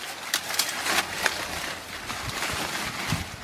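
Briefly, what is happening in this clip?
Dry banana leaves rustling and crackling as they are handled and pressed down by hand, a dense rough rustle with many small sharp crackles.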